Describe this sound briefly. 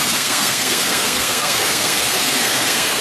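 Small waterfall splashing down onto rocks, a steady unbroken rush of falling water.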